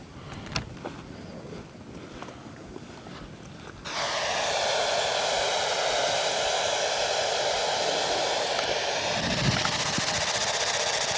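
A ghost-hunting spirit box is switched on about a third of the way in and runs as a steady, loud hiss of radio static. Before it comes on, a few faint clicks are heard as the device is handled.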